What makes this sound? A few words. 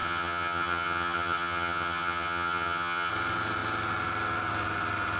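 paramotor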